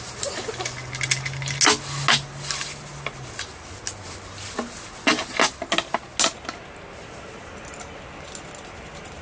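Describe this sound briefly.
Metal clinks and knocks from handling an angle grinder, its guard, a steel bracket and a wrench on a wooden workbench: scattered sharp clicks in short clusters, with quiet stretches between.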